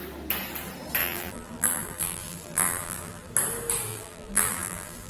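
Table tennis rally: the celluloid-type ball clicking off the bats and the DONIC Waldner table in a steady back-and-forth, about two hits a second.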